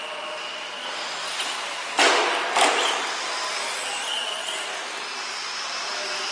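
ECX Torment 2WD short-course RC truck's electric motor whining in spurts as it is driven on a dirt track, over a steady background hiss. Two sharp, loud knocks about half a second apart come in the middle.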